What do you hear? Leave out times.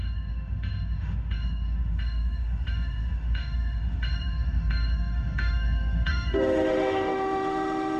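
Lead diesel locomotive of a BNSF freight train passing close, its engine and wheels giving a steady low rumble.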